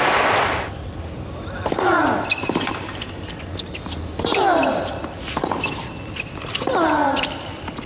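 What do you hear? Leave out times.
Tennis ball struck by racquets and bouncing on a hard court.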